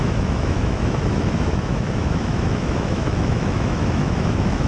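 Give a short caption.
Loud, steady rush of airflow over an external camera on the tail of a Piper Tomahawk in flight: an even wind noise with no distinct engine tone standing out.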